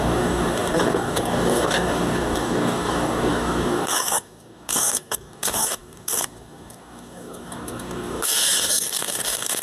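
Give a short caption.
Stick-welding arc crackling and hissing as the electrode welds thin EMT tubing to a steel base plate: a few short strikes.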